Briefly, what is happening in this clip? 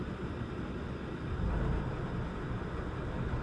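Passenger ship's engine running steadily under a wash of wind and water noise.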